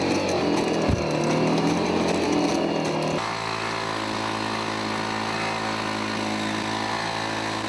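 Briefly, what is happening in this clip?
Steady, chainsaw-like engine drone of a Boston Dynamics four-legged robot's onboard power unit as it walks over rough ground. The pitch and tone change abruptly several times.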